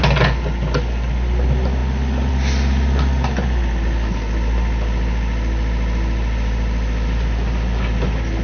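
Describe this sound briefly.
Mini excavator's diesel engine running steadily, with a few sharp knocks.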